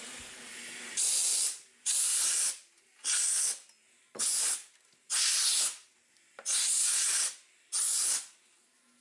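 Compressed-air blow gun with a long nozzle blowing debris off the top of a fuel tank. A softer hiss at first, then seven short, loud blasts of air, each under a second.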